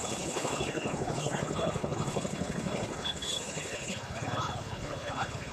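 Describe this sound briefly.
An engine running steadily under the hiss of a fire hose jet spraying water, with men's voices in the background.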